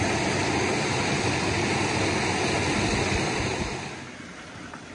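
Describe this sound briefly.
Mountain creek water rushing down a small cascade over granite, a steady hiss of falling water.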